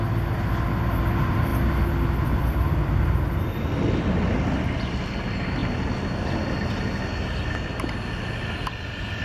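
An NJ Transit ALP45DP dual-mode locomotive running on its diesel engines as it approaches with a passenger train. About three and a half seconds in, this gives way to a Navy Sikorsky H-53 helicopter flying overhead: steady rotor and engine noise with a high, steady whine.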